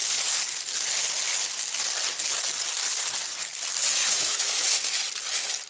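Tissue paper and shredded paper filler rustling and crinkling without a break as hands rummage through a gift box.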